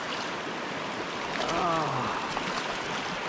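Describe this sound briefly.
Shallow mountain creek rushing steadily over rocks in a riffle.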